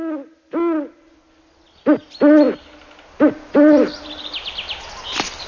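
An owl hooting: three double hoots, each a short hoot followed by a longer one, with faint clicking and a low background hiss after them.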